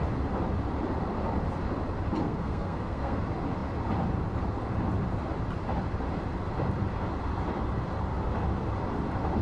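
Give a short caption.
Cabin noise inside a Nishitetsu Tenjin Ōmuta Line limited express electric train running between stations: a steady low rumble of the wheels and running gear on the track.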